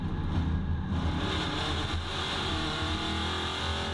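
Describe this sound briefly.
Aston Martin V8 Vantage GT4 race car's V8 engine heard from inside the cockpit at speed, its pitch climbing again and again through the gears.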